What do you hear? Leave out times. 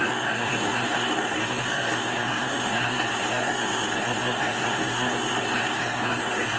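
Power sanding: a cordless drill spins a foam-backed sanding disc against a spalted maple dish turning on a 1981 Delta 12-inch lathe, a steady whirr and hiss over the lathe motor's steady hum.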